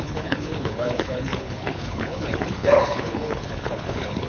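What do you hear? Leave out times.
Footfalls of a stream of runners' shoes on an asphalt road, a continuous uneven patter of many steps overlapping as the runners pass.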